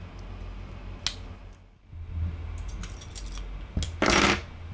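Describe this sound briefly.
A bunch of keys on a key ring jingling: a few scattered small metallic clinks.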